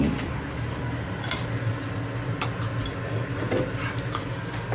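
Light, scattered clicks and clinks of kitchenware, four or five in all, over a low steady hum.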